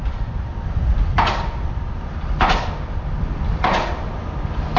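Wind rushing over the microphone of a moving bicycle, a steady low rumble. Four short swishes come at even spacing, about one every 1.2 seconds.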